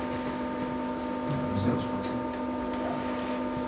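Steady electrical hum made of several fixed tones held at an even level, heard as room tone, with a faint soft low sound about two seconds in.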